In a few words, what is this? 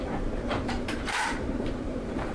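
knock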